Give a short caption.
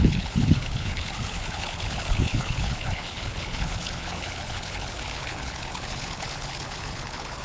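Steady running water in a canal lock.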